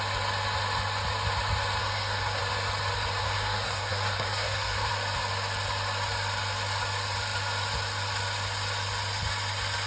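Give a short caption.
Electric pump of a Metabo domestic water pumping station running with a steady hum, building water pressure as its gauge needle climbs.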